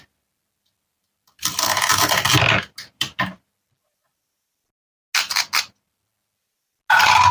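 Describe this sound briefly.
Toy plastic knife and plastic toy broccoli on a wooden cutting board: a few sharp clicks and taps.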